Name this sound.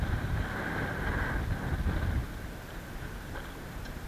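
wind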